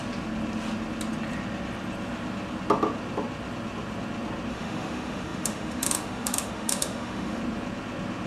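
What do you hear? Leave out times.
A small metal lathe's three-jaw chuck being handled and turned by hand: a few metal clinks.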